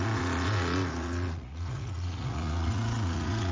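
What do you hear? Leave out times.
Monster truck engine revving hard in two long surges.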